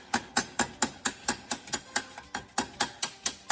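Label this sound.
file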